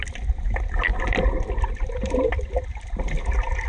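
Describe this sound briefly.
Water sloshing and gurgling heard underwater, muffled, over a steady low rumble, with occasional faint clicks.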